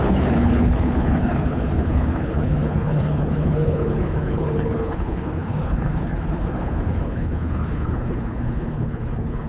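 A motor vehicle's engine running, a low rumble with steady tones that slowly fades.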